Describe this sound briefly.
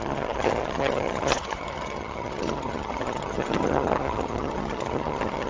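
RC car driving over grass and dirt: a steady motor whine over rattling and crackling from the wheels and chassis on rough ground.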